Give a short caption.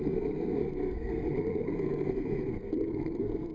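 Steady, muffled underwater rumble: water noise picked up by a waterproof pocket camera held below the surface, with most of the sound low and dull.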